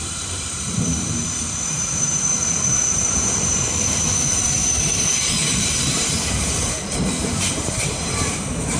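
Uetliberg line (SZU) electric multiple-unit train pulling into the station platform and slowing, its running rumbling steadily. A high, thin squeal sounds for several seconds, followed by a few sharp clicks near the end as it draws along the platform.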